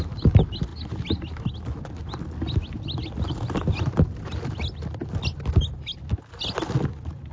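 A brood of newly hatched chicks peeping: many short, high cheeps overlapping throughout. Scattered knocks and rustles come from chicks bumping and scratching close to the microphone.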